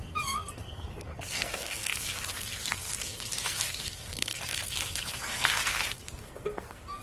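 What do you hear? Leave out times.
Water poured from a small metal pot onto smouldering campfire ash and embers to put the fire out. It starts as a steady pour.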